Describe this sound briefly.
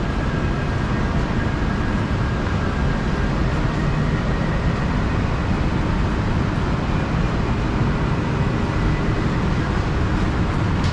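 Steady low rumble of city street noise, traffic-like, with a few faint brief clicks scattered through it.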